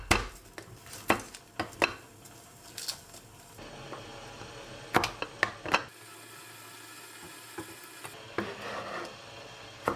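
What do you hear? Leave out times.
Cooking sounds: a utensil stirring in a pan, with irregular knocks and clicks against the cookware over a steady sizzle.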